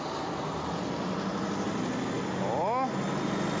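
Car engine idling steadily moments after a cold start, with a brief voice near the end.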